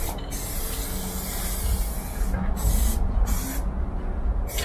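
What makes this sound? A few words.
spray paint can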